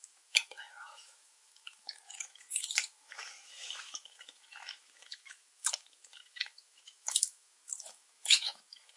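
Close-up sounds of someone chewing soft gummy jelly: wet mouth clicks and smacks at irregular intervals.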